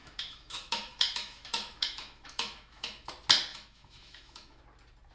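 Manual dual-cartridge dispensing gun clicking as its trigger is pumped, about three to four clicks a second for some three seconds, the last click the loudest. The gun is purging a little polyurethane resin out through the mixing nozzle before injection.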